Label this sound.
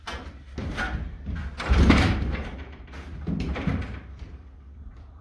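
knocking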